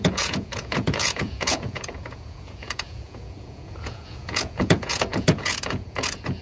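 Hand ratchet clicking in quick runs as bolts are tightened, with a quieter pause in the middle.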